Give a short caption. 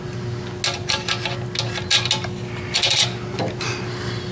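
Irregular light metallic clicks and clinks, about ten sharp ones with short pauses between, as a nut is threaded by hand onto a Goulds NPE pump's motor shaft and a socket ratchet is fitted over it.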